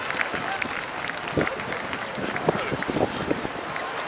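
Outdoor crowd ambience: many people talking at once, indistinct, with scattered short sharp sounds such as claps or knocks.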